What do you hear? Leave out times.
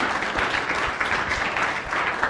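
Audience applauding.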